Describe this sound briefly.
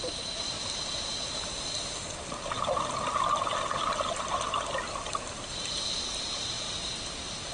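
Scuba diver breathing through a regulator underwater.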